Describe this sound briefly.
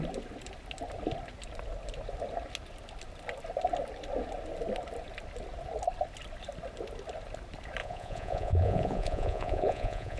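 Muffled water sloshing and gurgling heard underwater.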